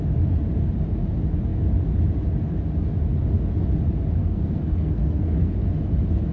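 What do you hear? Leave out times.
Boeing 737-400 with CFM56-3 turbofan engines, giving a steady low rumble that neither rises nor falls.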